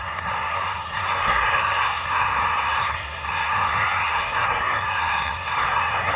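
AM transistor radio's speaker hissing with static while tuned to a weak, distant station on 1160 kHz (KSL) that can just barely be heard in the noise. The hiss swells and dips every second or so as the signal fades, which the operator puts down to the station wavering between ground wave and sky wave.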